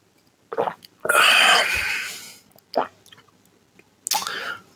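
A man drinking from a glass of water: a small swallow about a second in, then a breathy exhale lasting about a second, followed by a couple of short clicks near the end.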